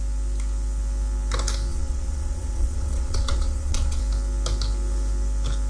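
Computer keyboard being typed on: a short run of separate keystrokes, irregularly spaced, entering a short text label. A steady low electrical hum runs underneath.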